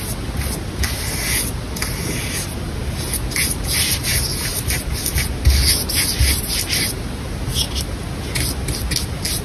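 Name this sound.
paintbrush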